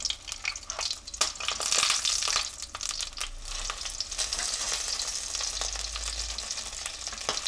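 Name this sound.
frying food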